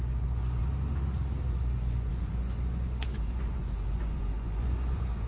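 Wheel loader (payloader) engine running steadily nearby: a constant low rumble.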